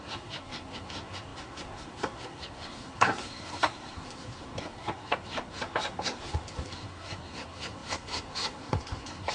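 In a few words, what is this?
ink pad on paper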